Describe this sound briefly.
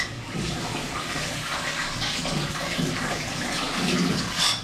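Liquid with roselle boiling and bubbling in a pan, a rushing, bubbling water noise.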